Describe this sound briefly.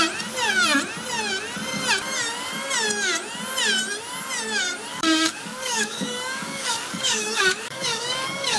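Handheld electric power tool cutting into a dry tree stump.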